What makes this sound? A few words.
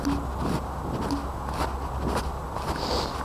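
footsteps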